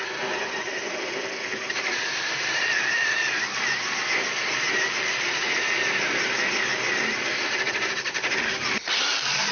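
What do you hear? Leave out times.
Electric drill spinning a wire-wheel brush against a rusty steel rod end, scrubbing the rust off to bare metal.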